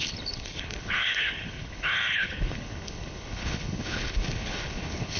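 A crow-like bird cawing twice, two harsh calls about a second apart near the middle, over faint outdoor background.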